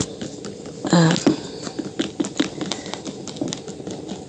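Light rustling with scattered small clicks and knocks as things are handled among the bedding and gear in a car's cargo area. A short murmur of a voice comes about a second in.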